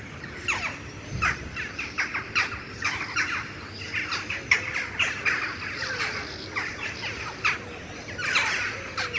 Soundscapes > Urban
jackdaws swift sumer evening at Rostrenen 1
Jackdaws, swifts, sparows pigeons and other birds at the evening in Rostrenen. Birds are flying aroud in a large place. Some cars and other anthropic sounds.
field-recording, birds, village, ker-breizh, Britany, evening, swift, city, Rostrenen, France, jackdaw, jackdaws, summer, Breizh, ambiance